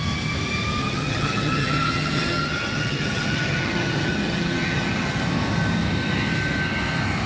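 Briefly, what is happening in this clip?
Boeing 757 twinjet's engines spooling up to takeoff thrust for the takeoff roll.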